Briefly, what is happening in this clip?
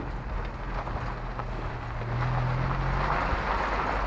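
Tracker 4x4 SUV driving slowly on a dirt and gravel road, heard from inside the cab: a low engine hum that shifts in pitch, with tyre and road noise.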